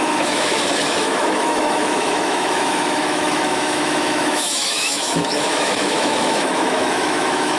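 Forestry harvester running steadily as its head feeds a felled log through the feed rollers and delimbing knives, with a brief high-pitched saw cut through the log about four and a half seconds in.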